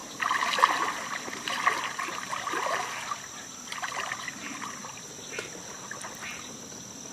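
Boots wading through shallow water, sloshing and splashing with each stride, about once a second, over a steady high-pitched drone.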